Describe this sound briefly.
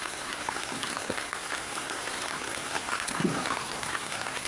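Steady rain falling on the water.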